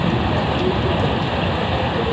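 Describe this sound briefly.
Heavy rain falling steadily, an even hiss of rain on surfaces.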